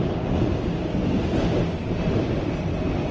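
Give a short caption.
Interior of a Washington Metro 3000-series railcar pulling out of a station and running into the tunnel.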